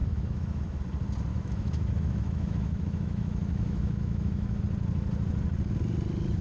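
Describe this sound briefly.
Engines in slow traffic: a motorcycle engine running close by, with a VW Golf GTI just ahead.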